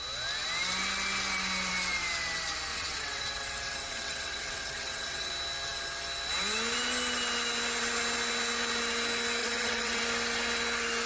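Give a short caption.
Cordless drill spinning the crankshaft of a 3D-printed PLA V8 engine model at high speed, a whine that changes pitch with the drill's speed.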